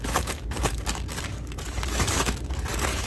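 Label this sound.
plastic bag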